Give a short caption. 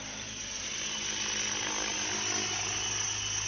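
Align T-Rex 700E DFC electric RC helicopter flying, running on a 12S LiPo: a steady high whine from the motor and drive over the whirr of the rotor blades.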